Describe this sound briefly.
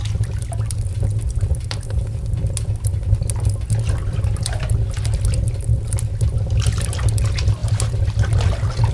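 Water in a bathtub gently trickling and splashing, with scattered small drips over a steady low rumble.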